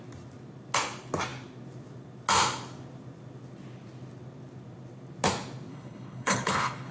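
A spoon knocking and scraping against a cooking pot while quinoa and spinach are stirred together: about seven scattered clinks, the loudest about two and a half seconds in.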